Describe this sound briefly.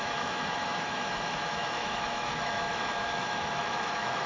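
Colchester Bantam metal lathe running under power feed while screw cutting, its gear train whining steadily.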